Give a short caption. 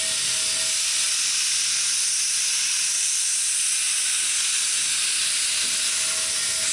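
Norfolk and Western 611's steam blowing hard from the open cylinder cocks on both sides of the 4-8-4 steam locomotive: a loud, steady hiss with a thin steady tone beneath it.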